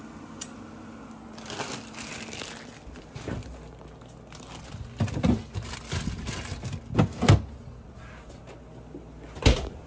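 Rummaging in a refrigerator: packaging crinkling and rustling, items knocking against shelves several times, and one louder thud near the end.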